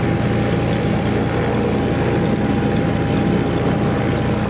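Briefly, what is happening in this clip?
Boeing 737-7EJ (BBJ)'s CFM56-7 turbofan engines running on the ground.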